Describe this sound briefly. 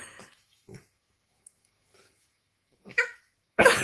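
French bulldog puppy making short yelps and grunts in play while mouthing a hand.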